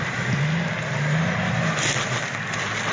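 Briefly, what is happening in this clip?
Land Rover engine faintly revving up again and again in rising pulses as it crawls under load over rough ground.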